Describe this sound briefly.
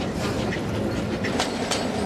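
Small steam train running, heard from an open carriage window: a steady rumble of wheels on the rails with irregular sharp clicks as the wheels cross rail joints.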